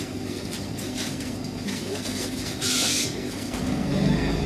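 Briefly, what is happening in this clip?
Stockholm metro C6 car standing in the tunnel, heard from inside.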